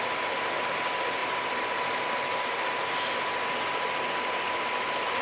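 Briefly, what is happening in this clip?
Spinning 3D hologram LED fan display, its rotor blades giving a steady, even whoosh with a thin, steady whine running through it.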